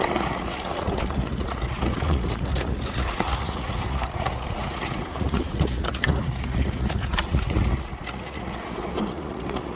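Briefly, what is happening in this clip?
Okai ES400A electric scooter ridden over a bumpy dirt track. Wind buffets the handlebar-mounted microphone, under a rumble of tyres on dirt and frequent rattles and knocks from the scooter over the bumps.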